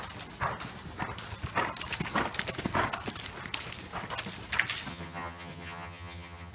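Horse's hoofbeats on the soft sand footing of an indoor riding arena, a steady run of about two strokes a second, louder in the middle and fading near the end.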